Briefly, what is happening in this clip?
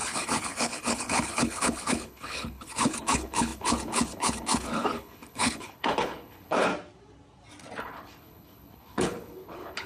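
Hand scraper rasping flaking rust off sheet-steel fog-machine casing in quick repeated strokes.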